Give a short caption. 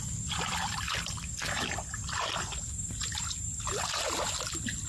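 Shallow muddy water sloshing and splashing irregularly as hands and arms grope through it and the mud beneath, feeling for fish.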